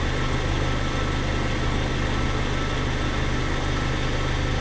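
Car engine idling steadily: a low, even hum that does not change, with a faint thin steady tone above it.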